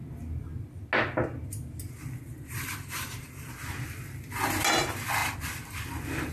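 Hands rubbing and mixing ground moong dal paste into dry flour in a bowl, with a soft scratchy rubbing of the crumbly dough. Two sharp clinks against the bowl come a little after half a second in, and a louder clink comes about four and a half seconds in.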